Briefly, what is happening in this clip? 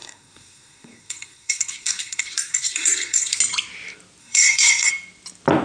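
Water running briefly at a bathroom sink.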